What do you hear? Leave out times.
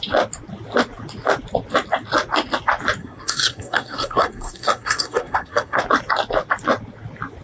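Mouth sounds of eating: chewing and crunching on mouthfuls of white rice and stir-fried okra, with many quick wet clicks and smacks in an uneven rhythm.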